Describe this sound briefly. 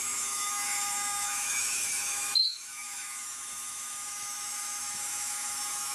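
A Dremel rotary nail grinder runs steadily with a high, many-toned whine.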